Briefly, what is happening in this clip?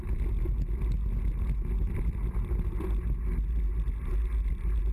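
Mountain bike descending fast over a dirt and gravel trail, heard from a bike- or helmet-mounted camera: wind buffeting the microphone makes a loud, steady rumble, with constant rattle and clatter of the bike over stones and ruts.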